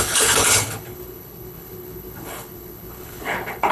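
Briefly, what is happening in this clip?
A metal combination square being handled on a wooden board.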